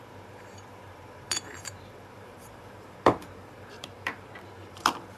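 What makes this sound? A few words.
glass bottle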